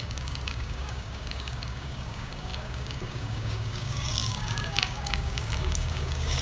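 Pumpkin-flower fritters in rice-paste batter sizzling and crackling in hot oil on a tawa, with a low rumble underneath. A few sharper clicks come about two thirds of the way through as a spatula works at the fritters.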